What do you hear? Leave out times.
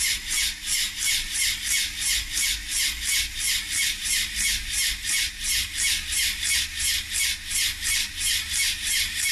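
LEGO Technic pneumatic system running.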